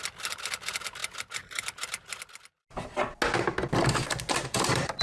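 Rapid typewriter key clicks for about three and a half seconds, then clattering as a ceramic cup is set into a capsule coffee machine, and the machine's pump starting with a steady buzzing hum near the end.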